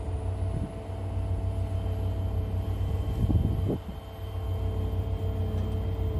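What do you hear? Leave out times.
John Deere 240D excavator's diesel engine running steadily under load, with a steady whine above it, as the excavator lifts a combine by a chain.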